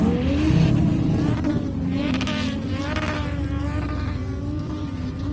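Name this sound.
car engine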